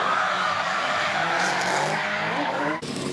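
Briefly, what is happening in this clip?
Car engine revving hard in a burnout, its pitch rising and falling again and again, with tyres squealing and skidding.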